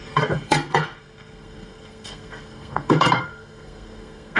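Tableware clinking as dinner is served: a metal serving spoon knocking against a pan and plates. Three sharp clinks near the start, a cluster of ringing clinks about three seconds in, and one more near the end.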